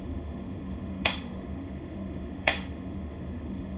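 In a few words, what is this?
metronome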